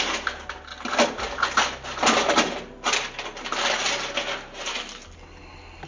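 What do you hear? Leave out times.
Coins jingling and clattering in the metal coin box of a coin-operated washing machine as they are handled and scooped out, with clanks of the metal box.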